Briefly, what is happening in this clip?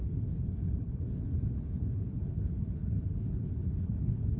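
Airliner cabin noise on final approach: a steady low rumble of engines and rushing air heard from a window seat, with a couple of faint clicks.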